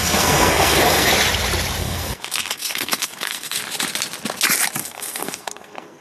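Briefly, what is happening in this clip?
Waves washing over a rocky shore.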